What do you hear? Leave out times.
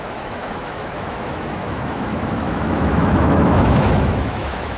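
Steady heavy rain.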